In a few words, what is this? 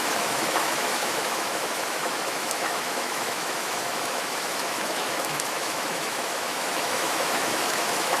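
rain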